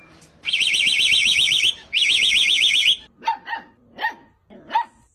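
A short beep, then a warbling car-alarm siren sounding twice, each time for about a second, followed by a dog barking four times.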